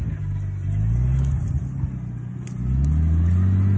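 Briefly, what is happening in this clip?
Nissan Patrol's RB25DET Neo turbocharged straight-six revving up and down again and again under bursts of throttle.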